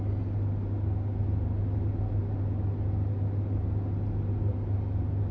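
Steady low hum of background machinery, unchanging and with no other sound standing out.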